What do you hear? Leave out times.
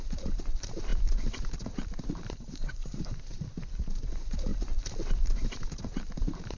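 Horse's hooves beating on the ground in a quick, uneven run of thuds, over a steady low rumble.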